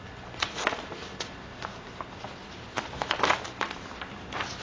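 A sheet of printed paper being handled and creased by hand on a table: scattered soft rustles, crinkles and light taps, busiest about three to four seconds in.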